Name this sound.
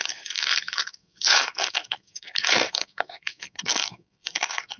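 card pack wrapper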